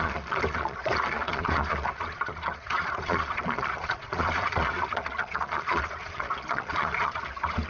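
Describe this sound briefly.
Water rushing and splashing along the hull of a small sailing dinghy as it moves under sail, steady throughout, with an uneven low rumble of wind on the microphone.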